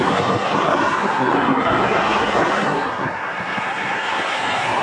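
Jet engine roar of a Boeing 737 on the runway, with wind buffeting the microphone. About two and a half seconds in it gives way to the slightly quieter, steady engine sound of a Boeing 737-800 on final approach.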